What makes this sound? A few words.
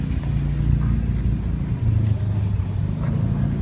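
rooster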